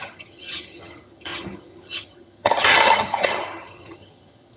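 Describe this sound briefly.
Hand vegetable peeler scraping a raw carrot in a series of short, quick strokes.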